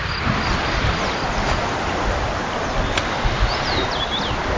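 River water flowing steadily, with gusty wind rumbling on the microphone and a few short high chirps about three and a half seconds in.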